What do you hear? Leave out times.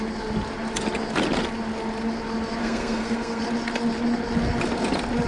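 Bicycle riding along a paved path.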